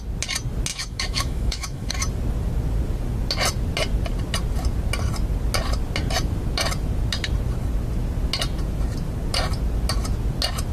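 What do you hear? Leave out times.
Irregular small clicks and taps from the Philco shadow meter and its horseshoe magnet being handled and the magnet fitted back onto the meter.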